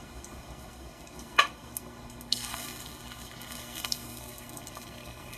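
Butter and beaten eggs sizzling in a hot frying pan, with one sharp knock about a second in and a low steady hum underneath.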